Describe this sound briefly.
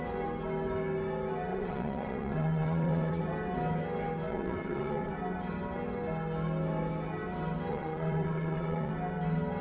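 Heavy ring of six church bells, cast by John Taylor & Co in 1925 with a tenor in E-flat, rung full-circle in continuous change ringing. The strokes follow one another in an unbroken, even stream of overlapping bell tones, heard from the ringing chamber below the bells.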